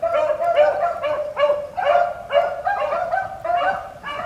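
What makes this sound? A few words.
beagle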